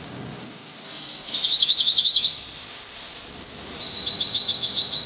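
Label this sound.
bird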